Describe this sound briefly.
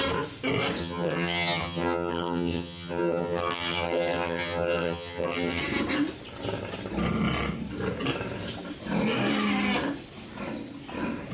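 Pigs grunting on and off.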